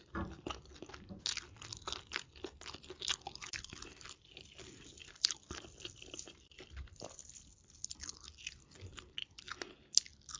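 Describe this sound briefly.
Close-miked chewing and crunching of crispy fried food, with many sharp bites and crackles.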